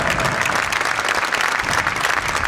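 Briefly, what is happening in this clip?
The oud's last plucked note fades out.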